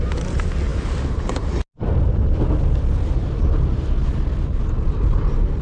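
Wind buffeting the microphone: a steady low rumbling noise, broken by a split-second dropout about two seconds in.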